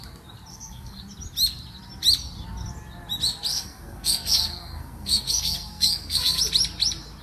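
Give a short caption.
Birds chirping.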